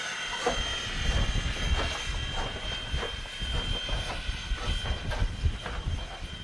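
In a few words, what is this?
steam locomotive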